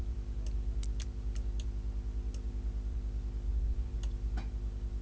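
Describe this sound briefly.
Scattered, irregular clicks of a computer mouse and keyboard being used at a desk, over a steady low electrical hum.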